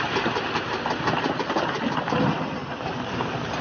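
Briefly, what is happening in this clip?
SANY SY225C hydraulic excavator's diesel engine working under load as it digs quarried rock and loads a dump truck. Irregular knocks and scraping of rock against the steel bucket and truck body run through it.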